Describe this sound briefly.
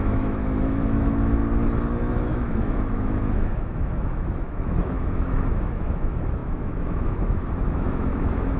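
KTM RC 390's single-cylinder engine pulling through the gears in traffic, its revs rising and dropping again and again, over a steady low rumble of wind and road.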